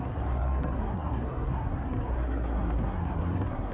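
City street traffic, with a car driving past close by: a low rumble that swells and fades over about three seconds.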